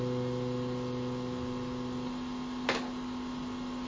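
Acoustic guitar notes ringing on and slowly fading away, the lowest note dying out a little past halfway, with a faint click about three seconds in.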